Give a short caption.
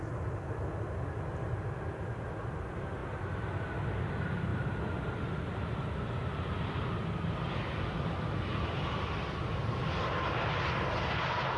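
Boeing 737-800's CFM56 jet engines running at low thrust as the airliner taxis by after landing.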